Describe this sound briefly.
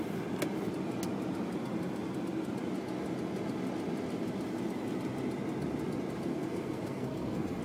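Steady drone of a car's engine and tyres on a slushy, snowy road, heard from inside the cabin while driving.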